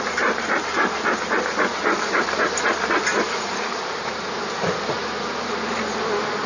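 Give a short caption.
A honeybee colony humming steadily in an open hive.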